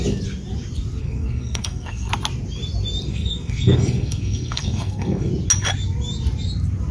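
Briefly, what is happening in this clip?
Scattered light clicks and taps of a small metal spoon against a miniature aluminium pot and ceramic plate as rice is scooped and served, over a low steady rumble. Birds chirp now and then in the background.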